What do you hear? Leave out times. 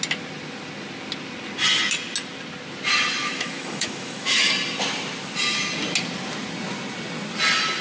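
Sharp metallic clinks and knocks from parts of a paper cup lid machine being handled.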